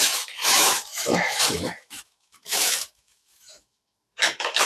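Plastic packaging crinkling and rustling in several short bursts as a new cap is pulled out of its bag, with a quiet gap of about a second shortly before the end.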